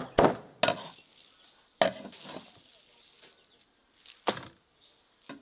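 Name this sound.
knife chopping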